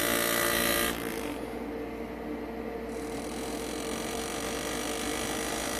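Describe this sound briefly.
Engraving handpiece buzzing steadily as the graver cuts into pewter.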